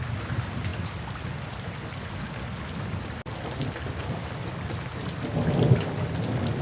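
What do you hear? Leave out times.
Steady rain falling and splashing on a wet paved path.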